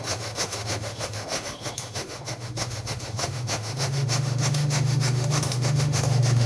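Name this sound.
hand saw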